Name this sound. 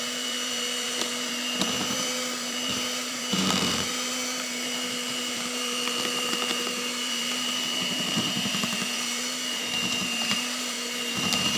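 hand mixer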